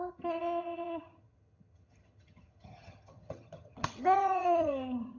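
A young child's wordless voice, two short held high-pitched sounds, then a few light taps and a sharp hand slap about three and a half seconds in, followed at once by a long loud vocal "ooh" that falls in pitch.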